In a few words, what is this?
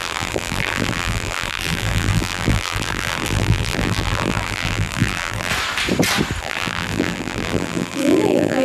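footsteps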